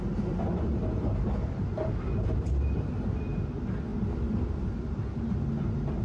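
Inside an Alstom Citadis tram car riding along: a steady low rumble of wheels on rail and running gear, with a sharp click about two and a half seconds in.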